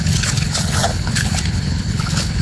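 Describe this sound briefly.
Hoes scraping and slapping into wet paddy mud in irregular strokes as mud is heaped and patted into a rice-field bund, over a steady low rumble.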